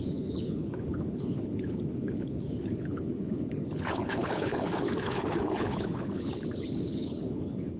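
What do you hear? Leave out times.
Water sloshing and splashing in a plastic tub as a hand stirs it, over a steady rushing water noise.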